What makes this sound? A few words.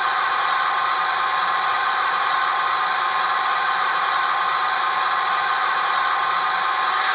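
model locomotive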